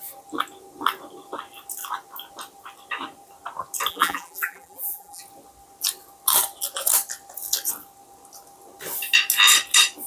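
Close-miked chewing and lip-smacking of fried tilapia eaten by hand, a run of short wet mouth clicks and crackles. There are louder crunchy bursts about six and a half seconds in and again near the end.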